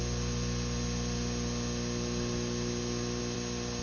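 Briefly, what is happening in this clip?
Steady electrical hum over a faint hiss, unchanging throughout.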